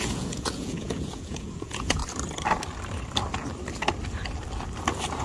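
Quad roller skates with plastic wheels rolling over rough asphalt: a steady low rumble, with scattered clicks and knocks from the skates striking and pushing off.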